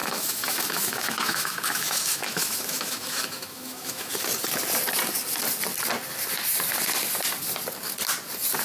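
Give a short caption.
A sheet of paper rustling and crinkling in the hands as it is folded into a paper plane, with irregular sharp crackles as the folds are made and pressed.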